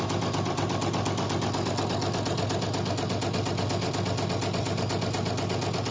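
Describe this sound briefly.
CNY portable computerized embroidery machine stitching a test pattern with a fast, even rattle, running smoothly after repair of a stiff, heavy drive and a total power failure.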